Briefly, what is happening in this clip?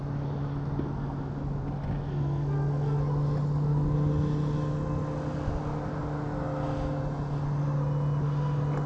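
An engine droning steadily, its pitch shifting slightly now and then.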